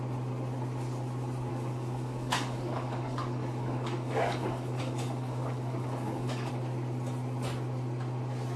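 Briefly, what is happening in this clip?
Samsung Eco Bubble front-loading washing machine tumbling a mixed load in the wash phase: a steady low motor hum with irregular light clicks and clinks from the load turning in the drum.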